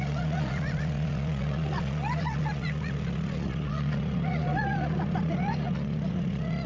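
An ATV engine running steadily as it tows riders over rough grass, with the riders laughing and shrieking over the engine noise.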